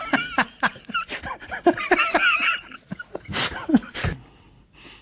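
A man laughing: a run of short chuckles, then a couple of breathy bursts, stopping about four seconds in.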